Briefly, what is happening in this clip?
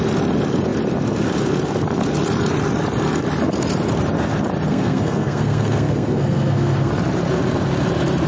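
Old Honda motorcycle's engine running while riding in city traffic, with wind rushing over the microphone.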